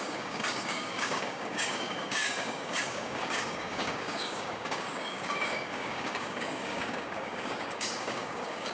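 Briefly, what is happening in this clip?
Bilevel passenger coaches of a departing GO Transit train rolling slowly past, their steel wheels clacking irregularly over the station's switches and crossings. Short high wheel squeals come and go.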